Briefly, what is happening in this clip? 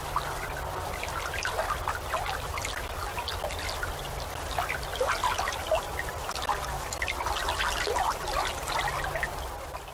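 Gentle water lapping and trickling: a steady, irregular run of small splashes.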